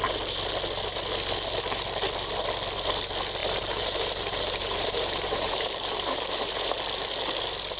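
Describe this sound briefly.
A small engine running steadily, with a constant hum and hiss that shift slightly in level now and then.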